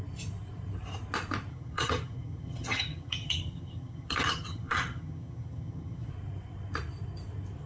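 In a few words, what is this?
toy bricks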